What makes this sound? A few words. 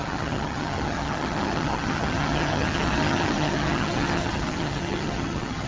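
ocean waves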